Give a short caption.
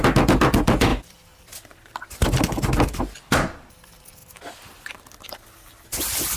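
Close-up cooking sounds: a run of short, separate scraping and handling strokes as a burger is pressed and handled.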